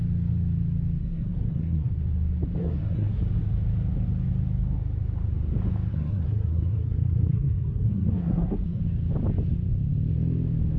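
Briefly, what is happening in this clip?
Car engine and road noise heard from inside the cabin while driving slowly: a steady low rumble, with a few short thumps scattered through it.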